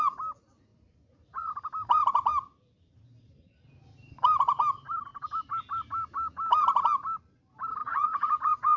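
Zebra dove (perkutut) calling in fast runs of short, evenly repeated cooing notes, about seven a second, in four bouts with short pauses between them; the last run is the longest.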